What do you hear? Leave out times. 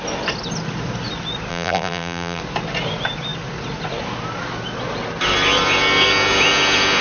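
Sharp clicks as small block batteries are set into the sockets of a homemade desktop air conditioner.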